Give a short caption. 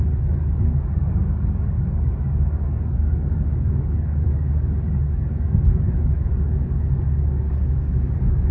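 Steady low road and engine rumble of a car at highway speed, heard from inside the cabin, with a few brief thumps along the way.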